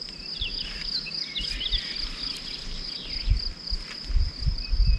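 Outdoor ambience: a steady high insect trill, like crickets, with a few short bird chirps in the first two seconds and some faint low bumps later on.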